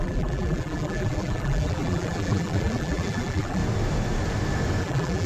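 Twin-engine airliner at takeoff power, heard from the flight deck as it rotates and lifts off: a loud, steady engine and airflow noise with a thin high whine running through it.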